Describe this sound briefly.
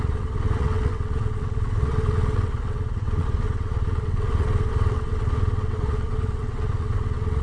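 BMW motorcycle engine running at low speed as the bike rolls slowly, a steady low drone with a hum.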